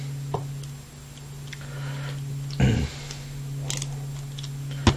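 Scattered light clicks and taps of small M3 screws and 3D-printed plastic puzzle parts being handled, and a screwdriver driving a screw into a plastic piece, over a steady low hum.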